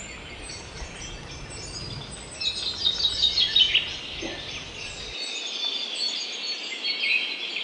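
Small garden songbirds chirping and twittering, with a quick run of calls about three seconds in.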